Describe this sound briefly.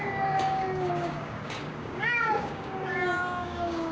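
Feral cats meowing over and over, about six meows, several of them long and falling in pitch, crying for food.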